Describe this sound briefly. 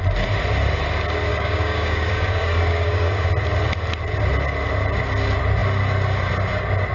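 Crate sportsman dirt race car's V8 engine running at speed, heard from inside the cockpit, its note rising and falling.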